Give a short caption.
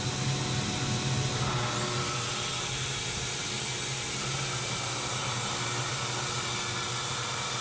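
Festool TS 75 plunge track saw ripping along its guide rail through a heart-pine plank over two inches thick, with a shop vacuum drawing the dust through a hose attached to the saw.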